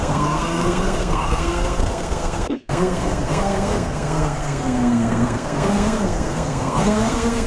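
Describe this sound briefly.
125 cc two-stroke KZ shifter kart engine revving.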